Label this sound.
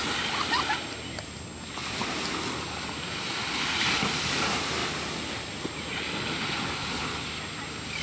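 ocean waves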